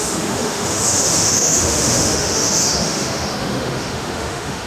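Hurricane Ian's wind and rain: a steady rushing noise with a high hiss that swells over the first few seconds, then eases.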